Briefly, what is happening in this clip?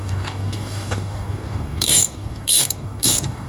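Socket ratchet with a 12 mm deep socket tightening the nut of a rear wiper arm. Its pawl clicks in short runs on each back-swing.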